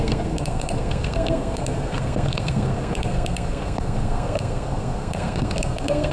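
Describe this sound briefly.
Typing on a laptop keyboard: quick runs of soft key clicks broken by short pauses.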